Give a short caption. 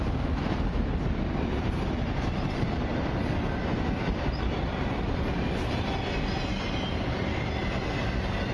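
Autorack freight cars rolling past close by: a steady rumble of steel wheels on rail, with faint high wheel squeal in the later part.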